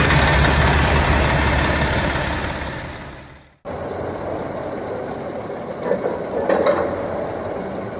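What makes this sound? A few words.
traffic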